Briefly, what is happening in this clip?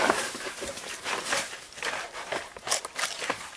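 Footsteps crunching in dry brush and leaf litter.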